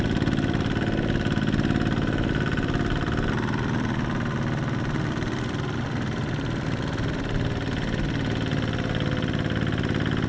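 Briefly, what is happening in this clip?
Kubota single-cylinder diesel engines of two-wheel walking tractors running steadily as they pull loaded trailers through mud. The engine sound changes abruptly a few times as the shot cuts from one tractor to another.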